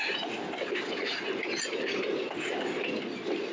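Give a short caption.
Loaded freight train's boxcars rolling past on the rails, a steady rumble and rattle of wheels and cars with many small clicks.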